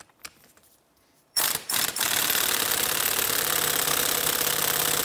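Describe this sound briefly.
Air impact wrench hammering on the screw of a C-frame ball joint press, forcing the lower ball joint out of a Ford Ranger steering knuckle.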